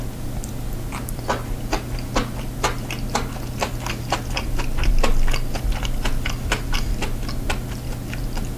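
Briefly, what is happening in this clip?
Close-miked eating of soft, thick hand-made perilla-seed kalguksu noodles.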